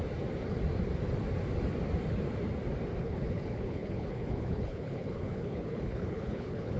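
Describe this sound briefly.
Ocean surf breaking and washing up a sandy beach.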